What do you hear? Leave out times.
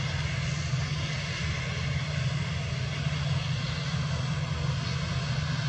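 An ATR 72's twin turboprop engines running steadily as the aircraft rolls along the runway: an even, low propeller drone with a fainter whine above it.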